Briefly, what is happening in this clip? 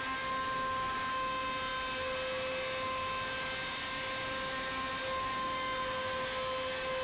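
Spindle of a CNC wood-carving router running with a loud, steady whine over a hiss.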